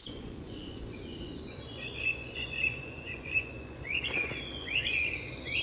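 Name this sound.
birds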